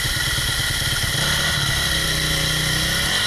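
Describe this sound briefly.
Dirt bike engine revved hard and unevenly, the revs rising and falling again and again as the bike is muscled up a steep rutted trail.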